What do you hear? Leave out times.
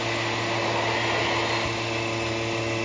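Melasty electric milking machine's vacuum pump running with a steady hum.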